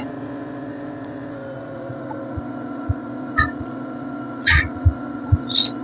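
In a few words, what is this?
separator machine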